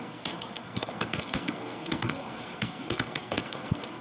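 Typing on a computer keyboard: irregular key clicks, a few per second, with short pauses between runs.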